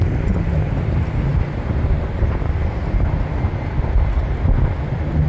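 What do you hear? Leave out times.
Outdoor city ambience of steady road-traffic noise with a heavy low rumble.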